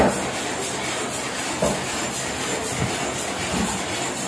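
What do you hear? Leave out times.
Heidelberg GTO offset printing press running, a steady mechanical noise with a quick, even ticking, while its ink rollers are inked by hand. A few sharp knocks stand out.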